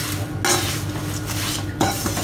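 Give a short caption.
Crisp roasted nylon poha flakes rustling and crackling as they are stirred and tossed with a spatula in a kadhai, in quick repeated strokes that scrape the pan; the dry rustle shows the poha is roasted crisp.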